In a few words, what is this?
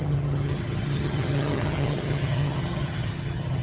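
rumble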